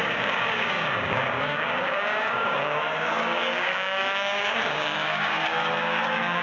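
A VW Beetle and a Karmann Ghia drag car launching from the line and accelerating hard down the strip, their engines rising in pitch again and again as they pull through the gears.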